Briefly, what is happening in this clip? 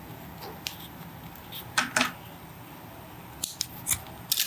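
Sewing scissors snipping loose thread ends from a small fabric bow: a scatter of short, sharp snips and clicks.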